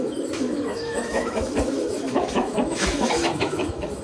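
Domestic pigeons cooing in low, repeated warbles, with a few sharp clicks in the middle and near the end.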